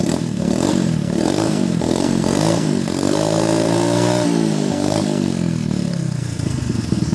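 150cc scooter's single-cylinder engine revving through an aftermarket muffler: several quick throttle blips, then one longer rev that drops back about four and a half seconds in, settling to idle near the end.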